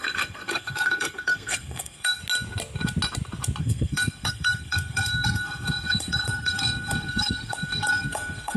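Brass pestle pounding ginger, garlic, onion and green chillies in a brass mortar: repeated knocks, about three a second, each with a short metallic ring.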